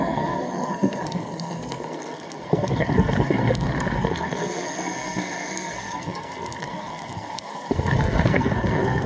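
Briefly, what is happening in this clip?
A scuba diver breathing through a regulator underwater.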